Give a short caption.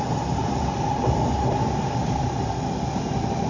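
Steady running noise heard inside a Siemens C651 MRT train at speed: wheels rumbling on the rails under a traction-motor whine that slowly drops in pitch.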